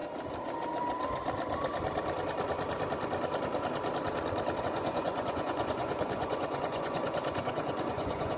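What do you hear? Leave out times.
Brother LX27NT electric home sewing machine running fast, stitching along a folded fabric edge.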